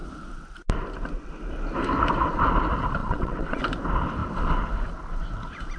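Gloved hands handling a catch and rustling in a fabric fish bag, with an abrupt cut in the sound about half a second in.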